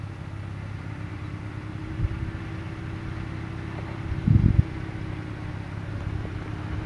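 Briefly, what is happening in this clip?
Jeep Wrangler JK's engine running low and steady as it crawls down a rutted dirt trail, with a faint hum above the rumble.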